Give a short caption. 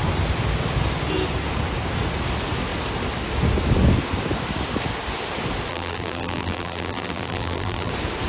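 Steady rushing noise of rain and floodwater flowing across a road.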